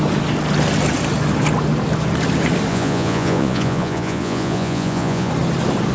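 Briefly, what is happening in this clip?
A motor engine running steadily at an even pitch, with wind buffeting the microphone.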